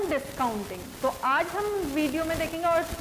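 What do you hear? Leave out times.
A woman speaking in a lecturing voice, with a steady hiss underneath.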